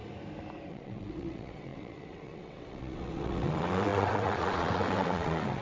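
Car driving past on a snow-covered road. Its engine and tyre noise swell as it comes close, loudest about three and a half to five and a half seconds in, then ease off.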